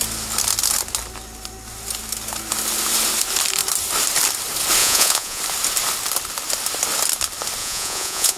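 Irregular crunching and crackling of dry leaves, twigs and brush as someone walks through dense undergrowth.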